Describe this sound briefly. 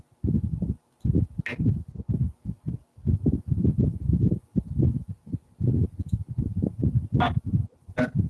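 Muffled, indistinct talking over a video-call line, heard as low, irregular bursts with almost no clear upper voice.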